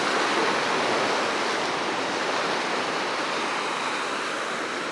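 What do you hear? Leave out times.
Sea surf breaking and washing over rocks on the shore.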